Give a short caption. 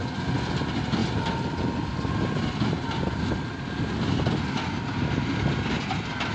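Tractor diesel engine running steadily while towing a New Holland large square baler, with the baler's pickup and plunger clattering rhythmically as it bales cut grass.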